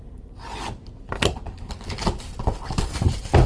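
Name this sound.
plastic wrapper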